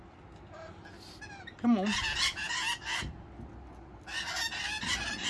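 Rainbow lorikeets screeching in two harsh, rapid bouts: a short one about one and a half seconds in and a longer one near the end.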